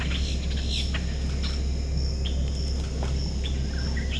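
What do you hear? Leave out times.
Scattered short bird chirps over a constant, high-pitched insect trill, with a low hum underneath.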